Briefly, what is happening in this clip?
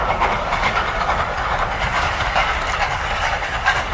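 Steam locomotive hauling a train of carriages, the running and wheel noise on the rails fading steadily as the train draws away.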